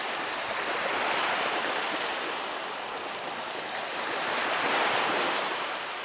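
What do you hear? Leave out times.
Small surf waves washing up a sandy beach.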